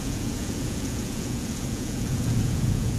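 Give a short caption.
Road noise heard from inside a car driving on a wet, slushy road.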